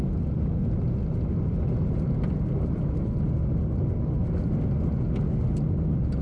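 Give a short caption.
Heard from inside the cabin, a vehicle driving slowly along a gravel road: a steady rumble of engine and tyres on gravel.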